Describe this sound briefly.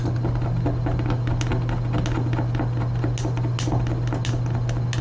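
A small plastic card scraping and clicking along the glued edge of a laptop screen bezel, worked by hand at the adhesive in an irregular run of small ticks and scratches. A steady low hum sounds underneath.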